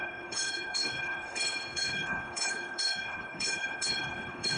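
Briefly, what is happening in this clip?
Level-crossing warning bell.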